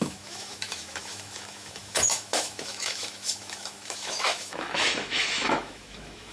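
Cardboard product box being handled and opened, with a few sharp taps and clicks from the flaps. About five seconds in, the gimbal's foam carry case scrapes and rustles as it slides out of the box.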